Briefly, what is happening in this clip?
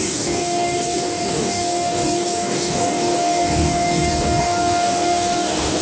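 Heavy earthmoving machinery running on a construction site: steady diesel engine noise with a whine that fades in and out, changing abruptly a few times.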